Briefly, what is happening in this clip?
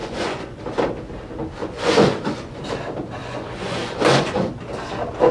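Metal housing of an ATI Dimmable SunPower T5 aquarium light fixture being slid apart by hand: intermittent sliding scrapes and light knocks.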